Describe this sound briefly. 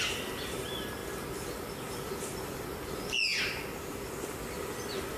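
A bird giving three short, loud calls, each a quick downward sweep in pitch.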